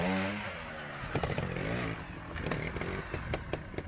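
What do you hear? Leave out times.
Beta trials motorcycle engine revving in short throttle bursts as the bike climbs over rocks.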